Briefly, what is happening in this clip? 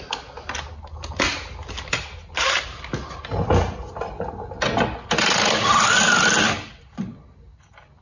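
Metal tools clinking and knocking.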